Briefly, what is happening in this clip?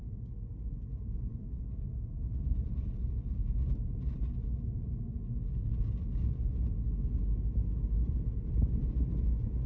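Steady low rumble of a car driving along at road speed, heard from inside the cabin.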